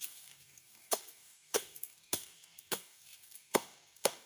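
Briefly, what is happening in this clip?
Machete strokes hacking and clearing the black ijuk fibre off a sugar palm (aren) trunk.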